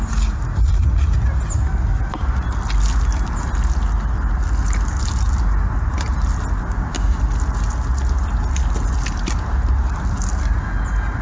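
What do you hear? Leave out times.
Open wood fire crackling, with a few sharp pops, over a steady low rumble.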